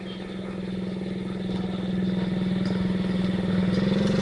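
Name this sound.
quad bike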